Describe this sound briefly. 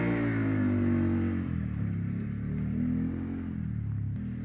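Can-Am Maverick 1000 side-by-side's V-twin engine revving as it pulls away under throttle, the pitch rising and falling in several swells.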